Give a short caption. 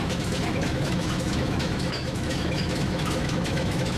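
Steam-driven overhead line shaft and flat belts running steadily, a constant mechanical hum with a dense patter of fine ticks.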